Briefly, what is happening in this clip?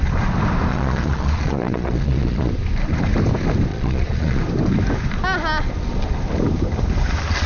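Wind buffeting the microphone of a skier's camera at speed, over the scrape of skis on packed snow.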